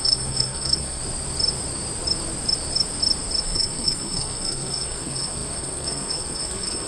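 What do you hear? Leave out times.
Crickets chirping in a fast, even rhythm over a steady high-pitched trill.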